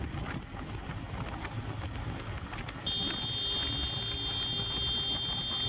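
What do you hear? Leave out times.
TVS Raider 125's single-cylinder engine running at speed under hard acceleration, with heavy wind noise on the microphone.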